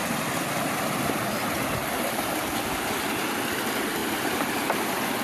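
Steady rushing of flowing stream water, with a single short click about four and a half seconds in.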